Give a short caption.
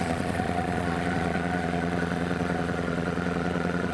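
Scania V8 truck engine running at motorway speed, heard from a car driving alongside, over road and wind noise. Its note steps up or down a few times.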